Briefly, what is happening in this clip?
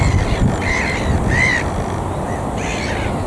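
Gulls calling.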